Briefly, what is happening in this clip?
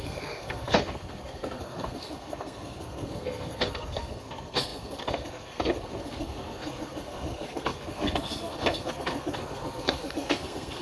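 Narrow-gauge steam train running along the track.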